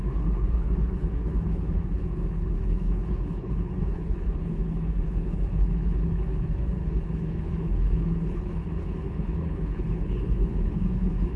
Kelmė, Lithuania, rain pipe
contact microphones on rain pipe of evangelic church